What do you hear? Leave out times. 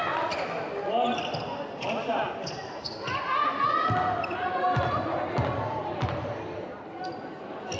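A basketball bouncing on a hardwood court, several sharp single bounces with a short echo in a near-empty arena: a free-throw shooter dribbling before her shot. Faint voices of players calling out are heard behind it.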